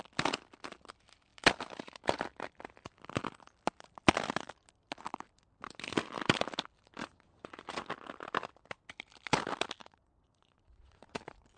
Soundscapes > Nature
Steps on ice. ice cracking. ice breaking.
crack, cracking, ice